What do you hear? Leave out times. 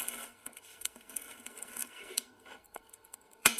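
Mirror glass being handled and broken by hand: glass scraping and knocking.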